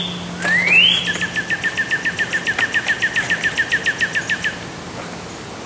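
A songbird singing faintly: two rising whistles about a second apart, then a fast, even trill of about seven notes a second that stops about four and a half seconds in.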